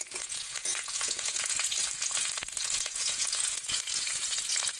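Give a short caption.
Whole garlic cloves sizzling and crackling in hot mustard oil in a kadai.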